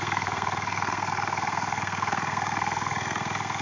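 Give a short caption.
Small walk-behind rotary tiller (mini power tiller) engine running steadily under load as its rotating tines churn through grassy soil.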